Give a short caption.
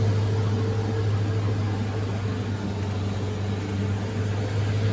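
A vehicle's engine runs steadily under way with a constant low hum, heard from on board.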